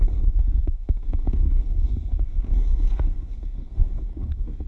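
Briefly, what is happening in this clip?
Wind rumbling on a moving action camera's microphone during a fast descent through deep powder snow, over the steady hiss of the rider sliding through the snow.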